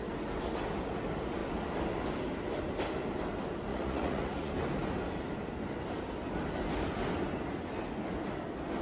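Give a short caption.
New York City subway train running along the track: a continuous, steady noise of wheels on rail.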